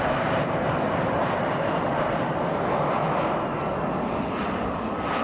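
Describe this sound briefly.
A Swiss Airbus A320's jet engines run on final approach: a steady rush with a high whine that slowly fades as the airliner descends to the runway.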